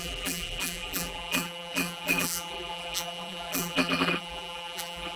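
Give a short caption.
Hand hammer striking steel, forging a wrench into shape.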